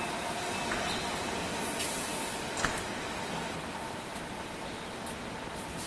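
ICE high-speed train rolling slowly along the platform and coming to a stop, a steady noise throughout, with one sharp click about two and a half seconds in.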